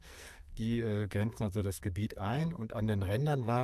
Weetfeld, Hamm, Germany - Grenzwanderung...
Rudi Franke Herold and Stefan Reuss take us on a guided tour through Weetfeld after our interview recording in the Old School. It’s an icy wind outside, and we decide to go by car together. Marcos da Costa Melo of FUgE (Forum for the Environment and Equitable Development) who had listened quietly to our recording joins us. Our tour traces the borders of former building plans and current developments.
The Lanfermannweg was the Northern border of the former development plans leading right up to the Old School of the village, which we just left… once the sounds of a local forge would be heard around here…
Nach unserem Gespräch in der Alten Schule, nehmen uns Rudi Franke Herold und Stefan Reuss mit auf eine Führung vor Ort. Es ist ein eisiger Wind draussen, und wir entschliessen uns, die Tour mit dem Auto zu machen. Marcos da Costa Melo (Geschäftsführer von FUgE), der unseren Tonaufnahmen schweigend lauschte, ist nun auch dabei.
28 November 2014, 17:28